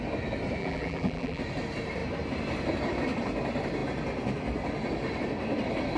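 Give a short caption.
Steel coal cars of a long freight train rolling past at close range: a steady rumble and clatter of steel wheels on the rails that keeps going throughout.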